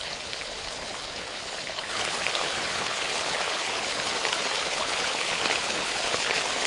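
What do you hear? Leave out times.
Intestines sizzling and crackling in a pot of hot sauce.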